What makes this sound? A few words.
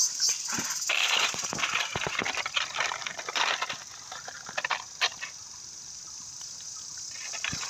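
bamboo tube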